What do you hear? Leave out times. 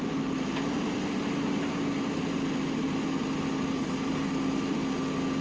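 JCB backhoe loader's diesel engine running steadily as its backhoe arm digs, a constant drone with small dips in pitch now and then.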